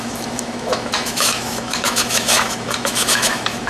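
Peeled kohlrabi pushed back and forth over a Japanese mandoline's julienne teeth: a run of short, faint slicing strokes, about two to three a second, each stroke cutting thin julienne strips.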